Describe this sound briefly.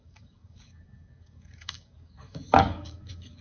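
Scissors snipping through small pieces of folded paper.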